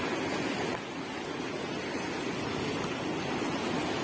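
River water rushing over rocks in shallow rapids, a steady even noise. A single sharp knock about a second in.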